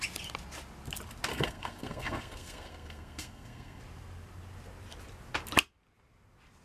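Clicks and knocks from handling the RV's refrigerator door as it is opened, over a low rumble of camera handling. A sharp knock comes about five and a half seconds in, and then the sound cuts off abruptly.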